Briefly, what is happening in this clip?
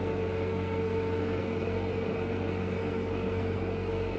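Tractor engine running under load while towing a heavy bus on a chain.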